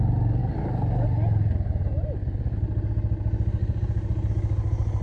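Motorcycle engine running at low speed. A steady low hum gives way about one and a half seconds in to a fast, even put-put of separate firing pulses.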